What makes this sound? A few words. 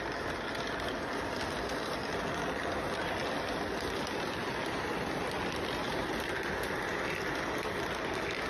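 model train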